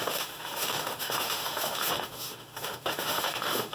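Paper rustling and crinkling as a folded letter is handled and unfolded, in irregular crackles.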